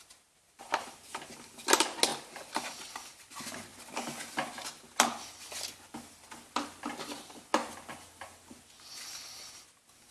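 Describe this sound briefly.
Plastic air filter cover of an Echo PB-500T backpack blower being fitted back over the new carburetor and fastened by hand: irregular clicks, taps and rubbing of plastic parts.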